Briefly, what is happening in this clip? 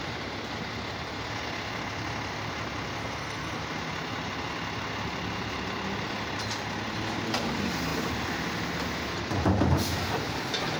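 Automated side-loader garbage truck working at the curb: its diesel engine runs and revs to drive the hydraulic arm as it lifts and empties a wheeled trash cart.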